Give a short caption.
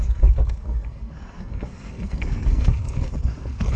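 Norco Range carbon enduro mountain bike ridden fast down a rocky dirt trail: tyres rolling over dirt and stones.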